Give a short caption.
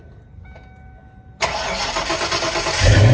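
Fox-body Ford Mustang engine cold-started.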